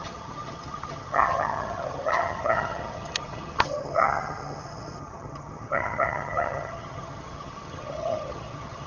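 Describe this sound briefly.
American black bear cubs calling.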